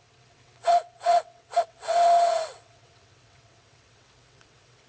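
Hand-blown barred owl call, made by blowing into cupped hands: three short hoots in quick succession, then one longer drawn-out hoot, each a single low note with a lot of breath noise.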